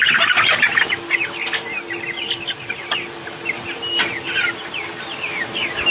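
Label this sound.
chicken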